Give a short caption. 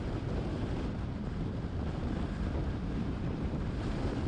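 Steady wind noise on the microphone of a camera riding on a moving car, a low, even noise with the car's road noise mixed in.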